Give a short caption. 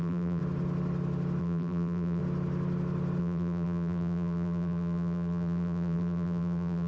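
Magni M16 gyrocopter in cruising flight: the steady drone of its engine and pusher propeller, heard from the open cockpit.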